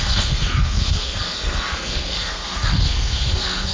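Birds chirping over and over in short, high calls, with low rumbling thumps on the phone's microphone.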